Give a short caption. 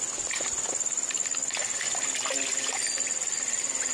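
Steady, high-pitched drone of insects in the surrounding vegetation, holding one even pitch throughout.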